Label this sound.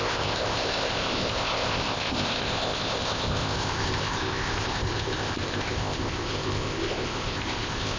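stream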